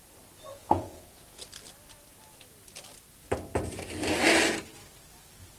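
A click, then two clunks and a short scraping slide of metal as a tray of bread loaves is loaded into a commercial deck oven.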